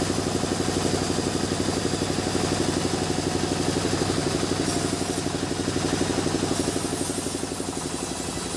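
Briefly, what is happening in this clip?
Band sawmill running steadily with a constant mechanical drone, its blade cutting through mahogany.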